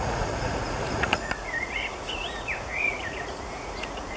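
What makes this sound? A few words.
outdoor ambience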